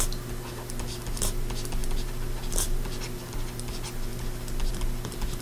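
Stylus tapping and scratching on a pen tablet as words are handwritten: a scatter of light, irregular clicks, a few sharper ones, over a steady low hum.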